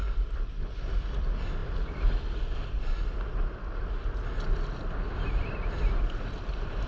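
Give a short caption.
Wind buffeting the microphone over choppy sea water lapping and splashing around a stand-up paddleboard.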